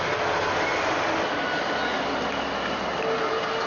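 Steady road and engine noise of a car driving on a highway, heard from inside the car: an even rumble and hiss with no break.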